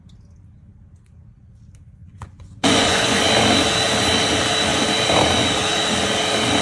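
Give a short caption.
Electric hand mixer whipping cream in a stainless steel bowl.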